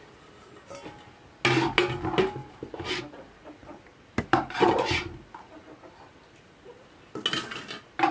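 Metal ladle scraping and clinking against a metal cooking pot and bowls as food is dished out, in three clattering bursts of about a second each, with a couple of single clinks near the end.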